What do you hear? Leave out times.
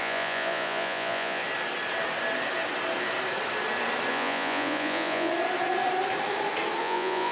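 Seibu 2000-series electric train at the platform.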